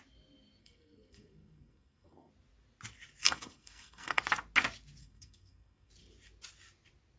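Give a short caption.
Paper CD booklet being unfolded and its pages turned by hand.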